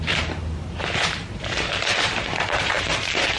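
Packaging crinkling and rustling in irregular bursts as a tightly wrapped parcel is worked open by hand.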